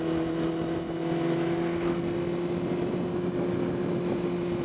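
Honda CBR600RR's inline-four engine holding a steady note at cruising speed, under a rush of wind and road noise.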